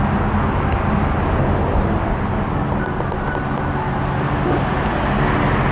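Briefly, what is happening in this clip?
Road traffic.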